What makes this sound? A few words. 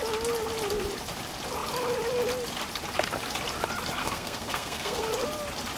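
cat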